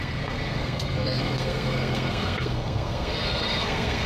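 A butcher's knife knocking a few times on a wooden chopping block as goat meat is cut, over a low steady hum.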